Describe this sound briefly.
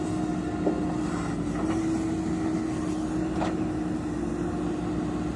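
JCB 3DX backhoe loader's diesel engine running steadily under digging load, its note stepping up a little now and then, with a few short knocks.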